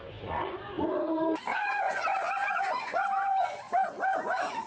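A dog barking at a rapid pace, about three short barks a second, starting about one and a half seconds in after a noisier scuffling stretch.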